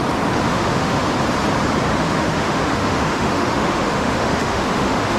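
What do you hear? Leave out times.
Steady rush of river water running over rocks.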